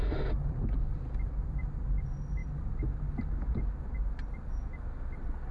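A car driving slowly, heard from inside the cabin: a steady low engine and road rumble. From about a second in, a faint regular tick about two and a half times a second, the turn signal.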